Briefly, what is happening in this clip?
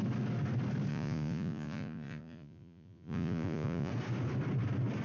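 Trash compactor machinery running with a loud, steady rumble.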